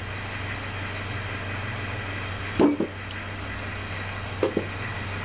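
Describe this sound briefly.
Motorbike engine idling steadily as it warms up, a continuous low drone, with a few brief voice sounds over it.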